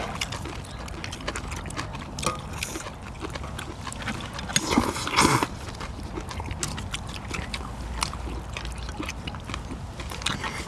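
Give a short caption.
People eating braised spicy seafood: chewing and mouth sounds, with chopsticks and a ladle clicking against bowls and a steel tray.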